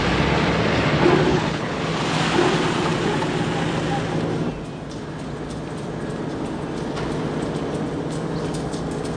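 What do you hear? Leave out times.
Soft outdoor ambience.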